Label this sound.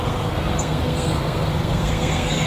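songbird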